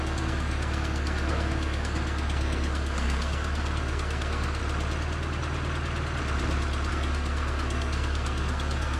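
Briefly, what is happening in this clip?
John Deere 310SE backhoe's turbocharged diesel engine running steadily while the backhoe arm is worked.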